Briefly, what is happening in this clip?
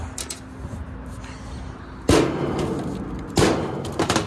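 Sheet-metal knocks and clanks from the service access panel of a Ruud/Rheem outdoor AC condenser as it is handled and pulled off. There are about five sharp knocks.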